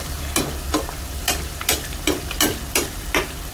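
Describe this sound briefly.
Diced tofu frying in oil in a pan with a faint steady sizzle.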